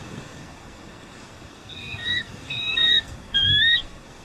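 Bald eagle calling: a series of high, thin, piping chirps starting about halfway through, each rising slightly in pitch, the loudest a little before the end.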